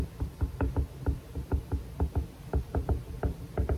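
Stylus tapping and writing on a tablet screen: a faint, irregular run of light taps, about five a second.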